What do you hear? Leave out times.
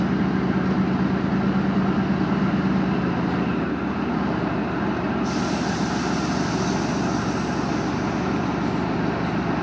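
Leopard 1 armoured recovery vehicle's diesel engine running steadily while powering its crane.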